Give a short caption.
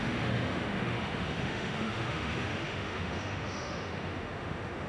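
Distant road traffic noise.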